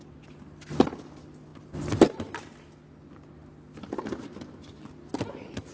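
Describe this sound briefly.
Tennis rally.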